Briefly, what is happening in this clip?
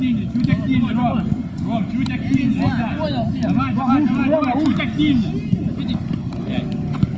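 Players' voices calling out, unintelligible, over a steady low rumble.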